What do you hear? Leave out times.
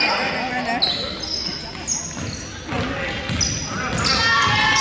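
Basketball dribbled on a hardwood gym floor, its bounces coming in runs of thumps, amid voices of players and spectators echoing in a large gym.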